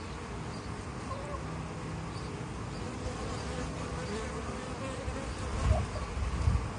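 Honeybees buzzing at the entrance of their nest, many flying in and out at once, making a steady hum that swells louder about five and a half seconds in.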